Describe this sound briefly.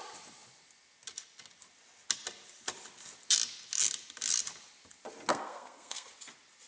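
Plastic housing and parts of a 2003–2007 Honda Accord under-hood fuse box being handled and fitted together on a workbench: scattered clicks, knocks and light rattles.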